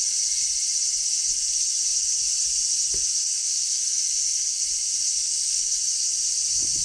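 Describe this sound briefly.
Large brown cicada (Graptopsaltria nigrofuscata) singing: a loud, continuous, high-pitched sizzling drone with no breaks.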